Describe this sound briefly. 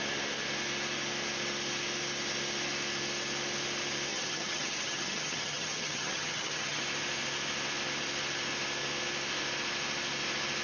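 Dremel rotary tool spinning at high speed, its small bit cutting a groove in MDF: a steady whine over a constant high hiss.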